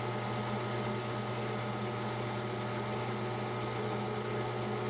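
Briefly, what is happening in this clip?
Metal lathe running at about 190 RPM with its change gears engaged for thread cutting: a steady machine hum with several constant whining tones, as the threading tool takes a light scratch pass inside a titanium tube.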